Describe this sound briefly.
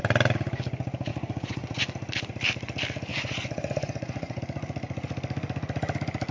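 Small motorcycle engine running steadily at low speed while towing a loaded-frame wooden cart.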